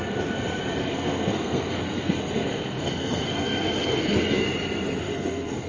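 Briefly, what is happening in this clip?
ZSSK class 661 electric multiple unit pulling away.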